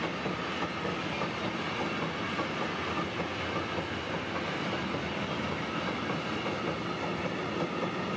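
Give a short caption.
Freight train of hopper wagons rolling past at a level crossing: a steady, loud rumble of wheels on rail with a clickety-clack over the rail joints.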